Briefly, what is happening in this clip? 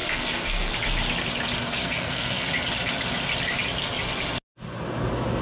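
Jack crevalle fillet sizzling and crackling in hot oil in a frying pan.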